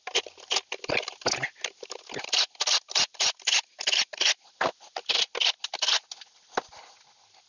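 Timing cover bolts on a small-block Chevy being run out with a cordless power tool: many short, sharp bursts of metallic rattling and clicking, two or three a second. Near the end they give way to a few single clicks as the cover is handled.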